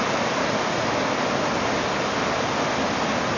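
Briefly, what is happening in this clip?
Koosah Falls and the whitewater below it: a loud, steady rush of falling and churning water with no break.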